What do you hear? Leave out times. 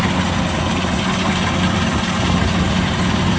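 Kubota DC-105X diesel combine harvester running at a steady working speed while it cuts and threshes rice, a constant deep drone with mechanical clatter over it.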